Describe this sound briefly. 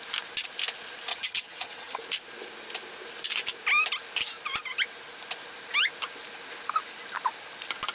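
Hard plastic toy animal figures tapping and clicking irregularly on a plastic tray.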